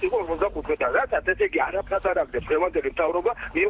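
Continuous speech from the studio talk show; no other sound stands out.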